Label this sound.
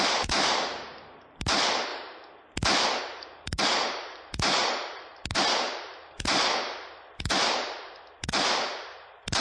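pistol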